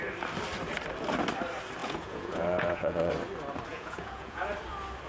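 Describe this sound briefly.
Voices talking indistinctly in a shop, with several sharp knocks and rustles as a cardboard helmet box and its fabric carry bag are handled on a counter.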